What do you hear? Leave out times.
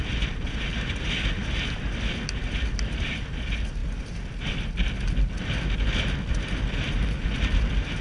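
Wind buffeting the microphone of a camera carried by a rider at the gallop, over the pounding hoofbeats of racehorses galloping on turf.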